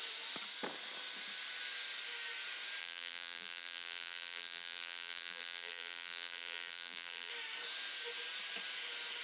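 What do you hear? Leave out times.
Angle grinder running steadily with a cup brush scrubbing oxidation off a brass oil lamp: a constant high brushing hiss over the motor's steady whine.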